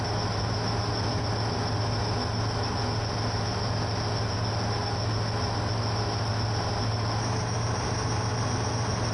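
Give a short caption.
Steady hiss with a constant low hum and no distinct events: the background noise of the recording setup.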